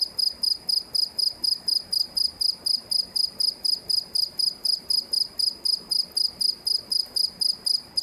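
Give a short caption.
Black field cricket singing from inside a metal pipe.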